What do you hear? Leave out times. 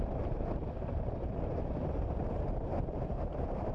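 UTV engine running under way along a dirt road, with tyre and road noise.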